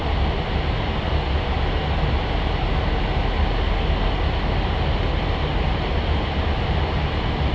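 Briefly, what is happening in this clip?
Steady flight-deck noise of an Airbus A320 in flight: an even rushing with a low rumble underneath, no change in level.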